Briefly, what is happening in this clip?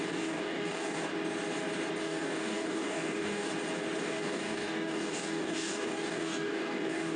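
Paint booth exhaust fan running steadily, with only one of its two fans on: a constant noisy drone with a low hum. A paint spray gun hisses briefly at times over it.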